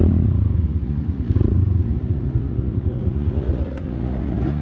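Off-road dirt bike engine revving hard, loud from the start, its pitch rising and falling as the throttle is worked.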